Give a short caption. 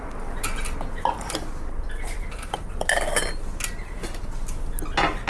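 A spoon clinking and scraping in a small bowl as salt is spooned out, with scattered light clicks and about half a dozen sharper clinks.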